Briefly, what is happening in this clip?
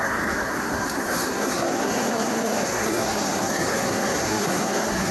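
City bus engine running steadily while the bus stands at a stop, an even, unbroken running noise.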